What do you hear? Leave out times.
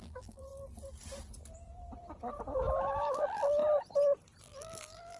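Chickens calling.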